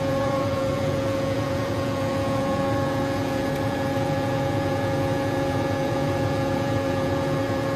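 TRAUB TNS 60 CNC lathe running with its enclosure closed: a steady machine hum with several constant whining tones over an even noise, unchanging throughout.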